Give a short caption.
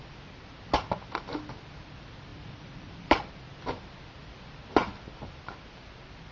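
Katana slicing through a rolled tatami-omote target.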